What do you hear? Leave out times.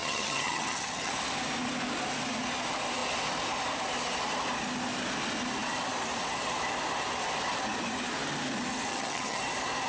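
ICF-built electric multiple unit (EMU) local train approaching and passing close by at speed. The rumble rises.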